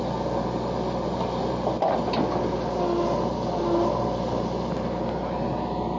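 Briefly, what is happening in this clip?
JCB 3DX backhoe loader's diesel engine running steadily under load as the backhoe arm digs.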